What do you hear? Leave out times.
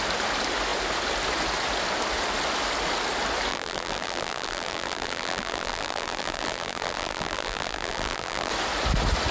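River water rushing steadily over a gravel and stone bed.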